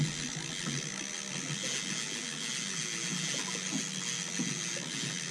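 Okuma spinning reel cranked steadily to wind in a hooked fish, its gears ticking throughout, over a steady low hum.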